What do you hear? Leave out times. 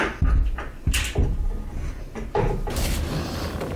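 Hand work on wooden hull planking: irregular knocks, clunks and short scrapes as a plank is handled and a metal bar clamp is set against it.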